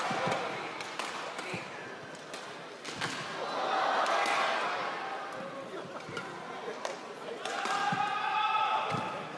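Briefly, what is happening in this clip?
Badminton rally.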